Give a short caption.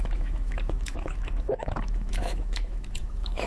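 Close-miked slurping and chewing of spicy instant fire noodles, with wet mouth clicks and smacks and a few longer slurps.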